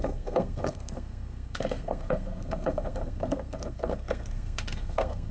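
A screwdriver undoing small screws from the back panel of an LED sign: an irregular run of short clicks and ticks as the screws are turned out.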